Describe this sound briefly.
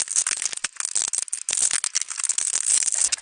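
Screwdriver backing screws out of a plastic radio cassette player's case.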